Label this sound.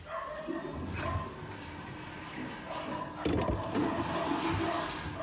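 refrigerator door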